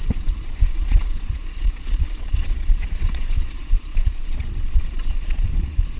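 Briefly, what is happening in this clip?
Mountain bike jolting over rough grassy ground: a rapid run of low thumps and rattles from the bumps.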